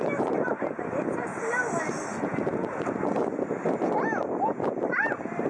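Indistinct voices talking, with rising-and-falling voice-like calls about three and a half and four and a half seconds in.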